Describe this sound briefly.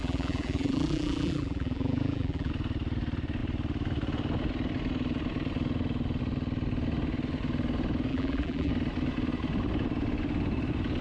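Dirt bike engine running steadily while being ridden, swelling a few times as the throttle opens.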